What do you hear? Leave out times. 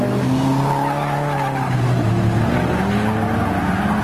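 A drift car's engine revs up and drops back again and again as the throttle is worked through a slide, with the tyres skidding and squealing.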